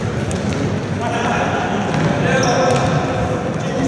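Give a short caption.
Futsal ball being kicked and bouncing on a wooden sports-hall floor, with players' indistinct shouts and calls carrying through the hall at several points.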